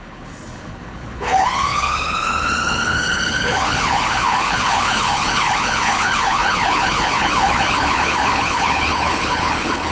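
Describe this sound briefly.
Dennis Sabre fire engine's siren sounding on a blue-light run.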